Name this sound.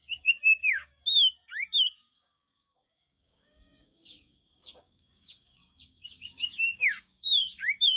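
common iora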